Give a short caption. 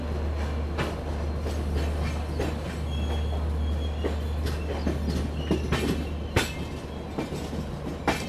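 Passenger train coaches rolling through a station yard: a steady low rumble with irregular sharp clicks as the wheels run over points and rail joints, heard from an open coach door.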